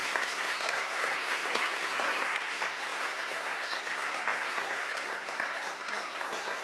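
Audience applauding: many hands clapping, breaking out suddenly and then holding at a steady level.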